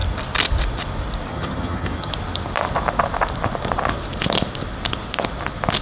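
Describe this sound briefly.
Ferret chewing a hard treat: irregular sharp crunches and clicks, coming in clusters with short pauses between.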